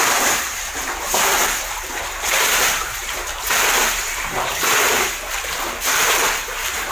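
Water being bailed out of a shallow pool with plastic bowls and flung out in splashes, a regular splash about once a second, to drain the pool for catching fish.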